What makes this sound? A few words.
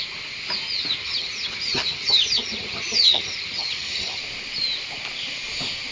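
rooster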